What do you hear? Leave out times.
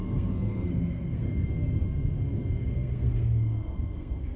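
Electric commuter train heard from the driver's cab: a steady rumble of wheels on rail.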